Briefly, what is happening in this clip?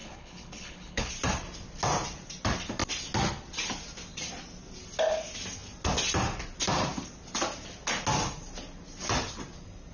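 A volleyball smacked by hand and bouncing on a hard floor.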